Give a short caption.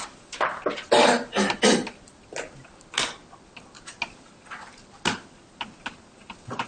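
Chalk on a blackboard: short irregular taps and scratching strokes as writing goes on.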